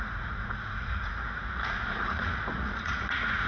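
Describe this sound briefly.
Ice-hockey rink sound.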